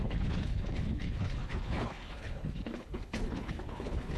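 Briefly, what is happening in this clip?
Mountain bike ridden fast down a rough dirt trail: heavy wind buffeting on a body-mounted camera microphone, with frequent knocks and rattles from the bike over rough ground.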